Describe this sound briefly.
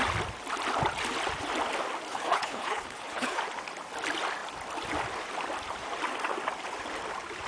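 Water lapping and splashing against a shore in uneven surges.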